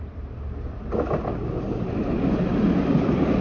Sound effects > Vehicles
250617 172732 FR Tram passing by
Tram / short train passing by. (Take 2) Tramway passing from left to right, between Brimborion station and Musée de Sèvres station, on the T2 line, travelling through the western suburbs of Paris, France. In the background, traffic from the surrounding city. Recorded in June 2025 with a Zoom H5studio (built-in XY microphones). Fade in/out applied in Audacity.
ambience, atmosphere, city, field-recording, France, passing, public-transportation, rail, railway, Sevres, soundscape, suburban, town, traffic, train, tram, tramway, urban, wheels